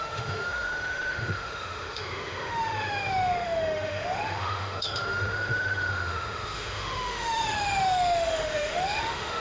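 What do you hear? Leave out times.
Fire engine siren wailing in slow, steady cycles.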